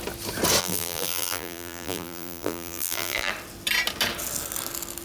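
Metal fork scraping and clinking against a ceramic baking dish as grilled chicken fillets are lifted out, in a few short bursts.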